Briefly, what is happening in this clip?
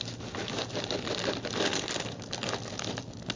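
Red plastic cat-food bag crinkling in a hand in irregular bursts as dry kibble is shaken out of it.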